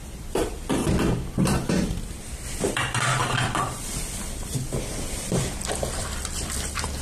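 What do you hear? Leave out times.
Metal ladle clinking and knocking against the pot and bowl as broth is ladled over steamed vermicelli.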